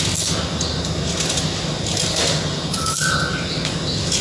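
Kitchen knife paring the skin off a green mango: short, irregular scraping strokes of the blade, a few a second, over a faint steady low hum.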